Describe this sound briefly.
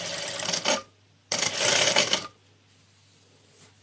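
Industrial sewing machine stitching binding onto fabric in two runs.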